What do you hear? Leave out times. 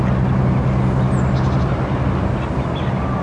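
Mallard ducks quacking a few times while they feed on the water, over a steady low hum.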